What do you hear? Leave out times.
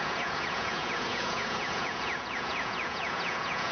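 City road traffic with a motor vehicle's engine running.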